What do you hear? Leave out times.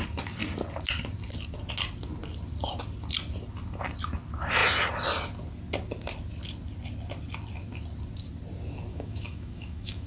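Close-up eating sounds: a person biting and chewing fried chicken breast with rice, with many short wet mouth clicks and smacks.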